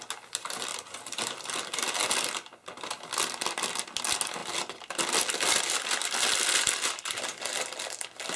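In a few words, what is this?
packaging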